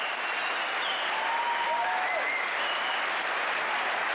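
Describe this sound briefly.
A large audience applauding steadily, with a few voices calling out over the clapping.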